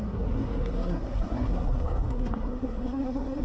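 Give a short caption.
Lectric XP Lite e-bike's hub motor whining at a steady pitch while riding, over a constant low rumble of wind and tyre noise.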